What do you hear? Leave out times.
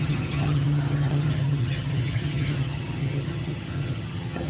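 Chicken and chopped tomatoes simmering and sizzling wetly in a karahi while being stirred with a metal spoon.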